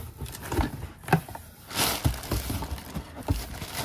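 Handling sounds from unpacking a cardboard shipping box: flaps and plastic-bagged packages being moved, giving scattered taps and knocks, with a short, louder rustle of cardboard and plastic about two seconds in.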